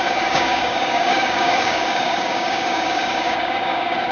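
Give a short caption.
A machine running steadily: a constant hum over a hiss.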